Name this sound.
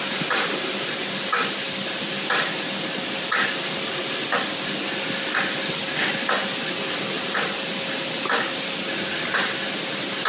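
pendulum clock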